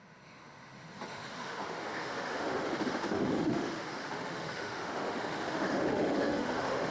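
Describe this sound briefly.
MTA passenger train of silver single-level coaches passing close by: a rushing rumble with wheels clattering over the rail joints.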